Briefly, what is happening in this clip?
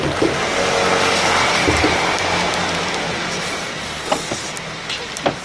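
Road traffic passing on a wet street.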